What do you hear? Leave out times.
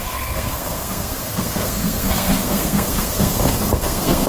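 Metre-gauge steam locomotive U 29.101 Krutwig and its open carriages rolling close past, getting louder as they near. The wheels clatter over the rail joints, with some hiss.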